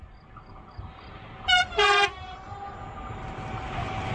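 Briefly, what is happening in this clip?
ÖBB class 1216 electric locomotives on an approaching car-carrier freight train.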